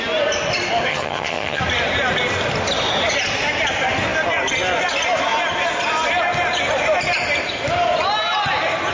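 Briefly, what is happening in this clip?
Live basketball play on a hardwood court in a large arena: a ball being dribbled, sneakers squeaking in short chirps, and players' voices and crowd chatter echoing through the hall.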